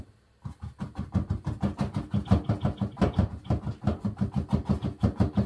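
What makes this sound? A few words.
paintbrush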